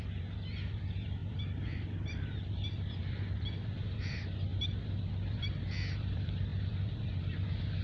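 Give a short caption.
GEU-40 diesel-electric locomotive hauling goods wagons, heard from afar as it approaches.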